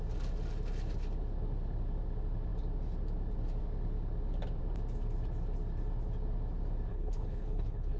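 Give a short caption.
Steady low hum of an idling semi-truck diesel engine, heard from inside the cab, with a few faint clicks and rustles from cleaning in the cab.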